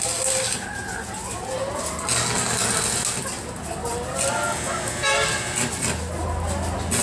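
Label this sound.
chicken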